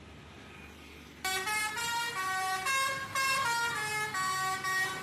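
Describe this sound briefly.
Bus telolet horn.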